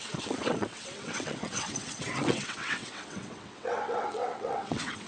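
Two dogs at play, making irregular rough play noises, then about four seconds in a quick run of four or five short barks lasting about a second.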